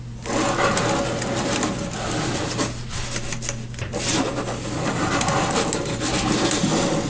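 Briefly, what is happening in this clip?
Light plastic clicking and rubbing of LEGO A-shaped wedge plates shifting against one another as the flexible ring is bent and slid across a table by gloved hands.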